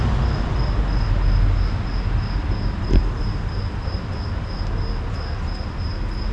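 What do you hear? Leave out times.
A motor vehicle driving past.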